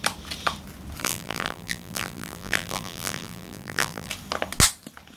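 Foil wrapper of a Kinder Joy egg crinkling and tearing as small hands peel it off and handle the plastic egg, a run of light crackles and ticks. One sharp, loud click about four and a half seconds in.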